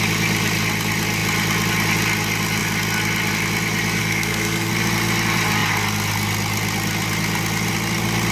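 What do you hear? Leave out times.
Engine-driven circular sawmill cutting through a log. The power unit's engine runs steadily under load.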